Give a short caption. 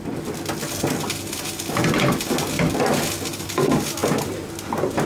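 Eggs boiling hard in a small saucepan, with irregular bubbling and gurgling pops and the eggs knocking against the pot. Over this is the hiss of a gözleme frying in butter in the pan.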